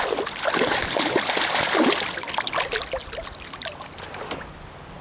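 A hooked pickerel splashing and thrashing at the water's surface as it is reeled in, in an irregular run of splashes that dies away near the end.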